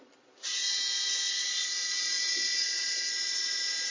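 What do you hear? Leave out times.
Corded electric grooming clippers running with a steady hum while cutting a Welsh terrier's coat.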